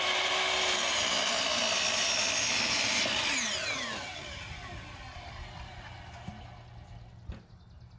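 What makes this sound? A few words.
miter saw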